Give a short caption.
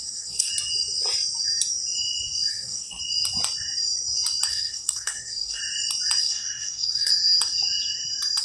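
Night insect chorus: crickets trilling steadily at a high pitch.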